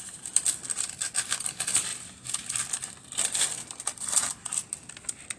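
Thin silver transfer foil sheet and the stamped paper over it crinkling as they are peeled back off cardstock after foiling. Irregular crackles run throughout.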